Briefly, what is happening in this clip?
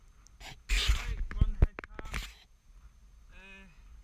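Two loud bursts of rumbling noise on the microphone of a body-worn camera riding a Kettler Kettcar pedal go-kart downhill, the first with a few sharp knocks. Short wordless vocal sounds from the rider come between and during the bursts.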